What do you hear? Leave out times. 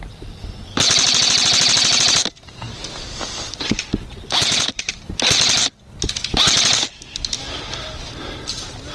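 Airsoft rifles firing rapid full-auto bursts of rattling shots.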